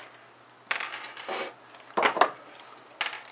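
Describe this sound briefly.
A plastic wall charger and in-ear earphones with their cable set down on a wooden tabletop: a series of light knocks and clatters with short rustling scrapes.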